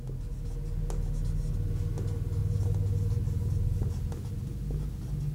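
Marker pen writing on a whiteboard, a scatter of light strokes and taps, over a steady low rumble that swells in the middle.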